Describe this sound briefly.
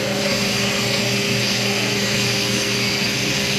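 CNC lathe turning a steel workpiece under coolant.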